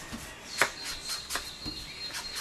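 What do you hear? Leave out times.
Ink-blending sponge dabbed on a stamp ink pad and onto the edges of cardstock.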